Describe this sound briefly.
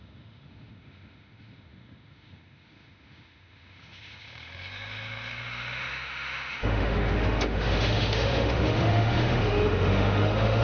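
International 844S tractor's four-cylinder diesel engine running steadily under load while pulling a harrow, growing louder as it draws closer.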